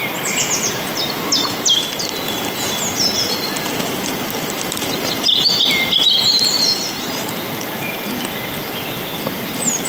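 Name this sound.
birds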